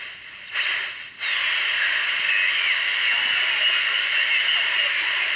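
Shortwave receiver's speaker as the BFO is tuned across an SSB signal: band hiss with wavering, warbling tones. The sound drops away twice in the first second and a half, a whistle gliding in pitch as it comes back, then it carries on as steady hiss.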